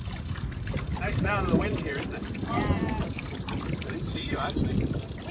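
Wind rumbling on the microphone, starting abruptly, with distant voices talking now and then.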